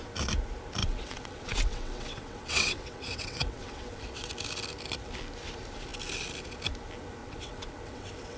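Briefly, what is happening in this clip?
Folding whittling knife paring thin slivers off a small wooden blank, shaping the stinger end.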